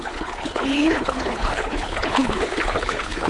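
Shallow pool water splashing and lapping as a small child paddles through it, a steady watery wash, with faint voices in the background.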